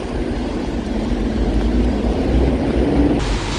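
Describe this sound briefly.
Steady low rumble and road noise of a moving vehicle, with a faint wavering hum.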